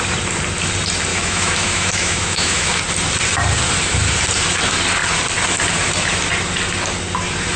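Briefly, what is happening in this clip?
Puri frying in hot oil in an iron kadhai: a steady sizzle and crackle as the dough goes in and is pressed under a slotted spoon until it puffs.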